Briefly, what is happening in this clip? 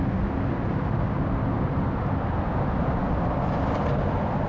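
Steady road traffic noise: passing cars and engines making a continuous rumble, with low engine hum rising and fading as vehicles go by.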